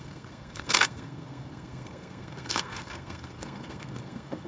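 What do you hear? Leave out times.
Small metal carburetor parts and tools clicking and clinking against a stainless steel tray and parts bowl.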